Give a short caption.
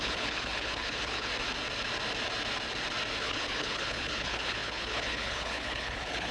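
Spirit box (ghost box radio) scanning through stations, giving a steady hiss of radio static while it waits for an answer.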